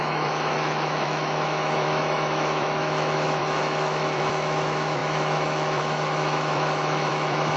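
Motorboat engine running steadily at speed, a constant hum, mixed with the rush of water churned up by the hull and wake.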